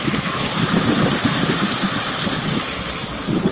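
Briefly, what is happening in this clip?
Diesel engine of a Caterpillar 320D2 GC excavator running steadily as the machine digs.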